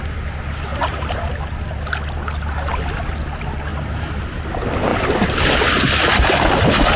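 Shallow seawater sloshing and splashing, with many small clicks of moving water; it grows louder for the last two seconds. A low wind rumble on the microphone runs under it.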